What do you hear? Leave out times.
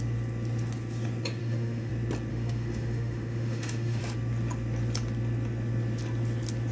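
Close-up chewing and wet smacking of a person eating rice and chicken with her hand, with scattered small clicks, over a steady low hum.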